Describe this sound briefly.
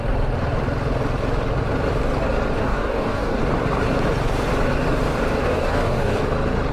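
BMW G310GS motorcycle's single-cylinder engine running at low speed on a rough gravel and rock track, with tyre and road noise.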